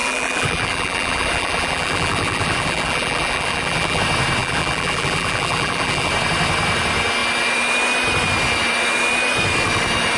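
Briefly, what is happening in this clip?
Electric hand mixer running steadily with a high motor whine, its beaters whipping a thick shea butter mixture in a stainless steel bowl.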